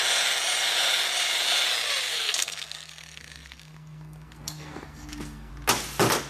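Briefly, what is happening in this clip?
Electric drill spinning a stone cylinder hone in a bore of a Jeep 4.0 inline-six block: a steady whir with the rasp of the stones on the cylinder wall as it cross-hatches the bore for new piston rings.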